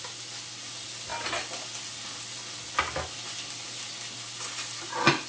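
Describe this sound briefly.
Salmon fillets sizzling steadily in a frying pan.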